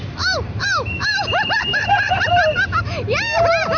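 Excited high-pitched cheering and whooping: a quick run of rising-and-falling yells, celebrating a win on a carnival rope-ladder climb. A steady high tone starts a little over half a second in and keeps going under the yells.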